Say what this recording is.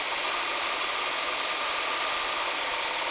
ibm personal system 2 power on self test bootstrapping power off
This is IBM personal system 2 computer powering on, tthen POST, bootstrap and lastly power off.